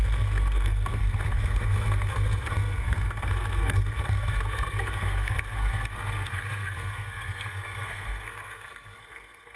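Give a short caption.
C Stock racing hydroplane's outboard motor running hard at a steady high pitch.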